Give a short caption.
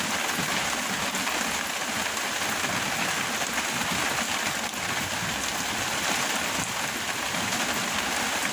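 Heavy rain falling steadily, a constant even hiss of rain on leaves and water.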